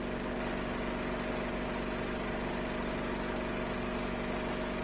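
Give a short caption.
Steady mechanical hum and whirr of a film projector's motor running, with constant hiss, unchanged through the picture's cuts.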